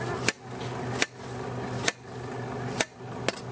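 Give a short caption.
A knife chopping fruit on a cutting board.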